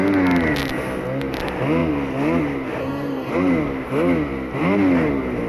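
Snowmobile engine revved up and down over and over, its pitch rising and falling about twice a second as the throttle is blipped in deep snow to lift the skis. Near the end the sound switches abruptly to a loud, steady, high engine drone.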